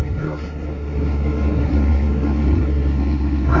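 Steady low drone of a vehicle's engine and road noise, heard from inside the moving vehicle.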